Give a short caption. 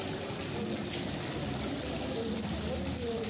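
Garden fountains splashing steadily, with faint voices of people in the background.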